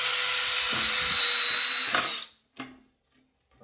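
Cordless drill running at steady speed, boring a hole into the rim of a toilet bowl, with a steady high whine over the noise of the bit cutting. It stops about two and a half seconds in, followed by a light knock.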